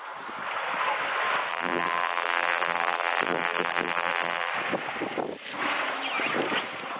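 Lada Niva driving through a muddy, water-filled ditch: tyres churning and splashing through water and mud, with the engine pulling under load. The splashing builds up about half a second in, dips briefly near the end and picks up again more weakly.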